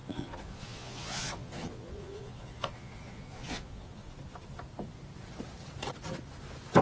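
Handling of pressure-treated 2x6 boards: scattered small taps and rustles as they are lined up and marked, then two louder wooden knocks close together near the end.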